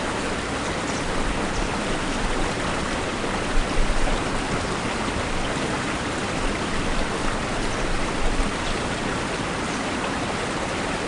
Bruksån, Sollefteå, City creek
To listen to water in different forms really makes sense on a rainy day as it is present everywhere - also soundwise. So next stop in the soundwalk on the World Listening Day was at the middle sized creek called Bruksån in the city center of Sollefteå. Here we stopped at the bridge and listened a while. WLD